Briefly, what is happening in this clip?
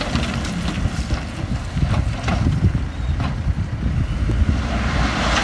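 Heavy diesel construction machinery running.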